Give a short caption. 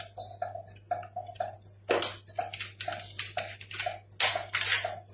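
Plastic cheese-slice wrapping crinkling and crackling as the slices are peeled off and laid on minced meat, with a few sharp crackles.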